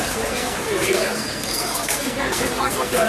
Maintenon, France - Market day
The market day in the small city of Maintenon. There's not a big activity, but it stays user-friendly.